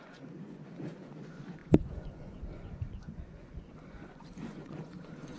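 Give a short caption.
Rubbing and wind noise on a body-worn camera's microphone as an arm brushes across it.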